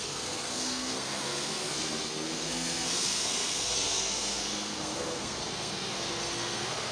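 Steady hum of city street traffic, with scattered faint engine and horn tones in it.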